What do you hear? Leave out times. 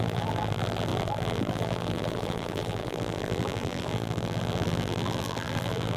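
Motorcycle engine running at low speed, with street noise around it.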